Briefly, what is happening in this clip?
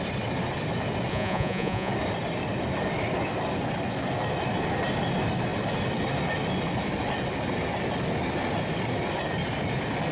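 Freight train of covered wagons hauled by VR Class Dv12 diesel locomotives rolling past at close range: a steady, loud rumble and clatter of wheels on the rails.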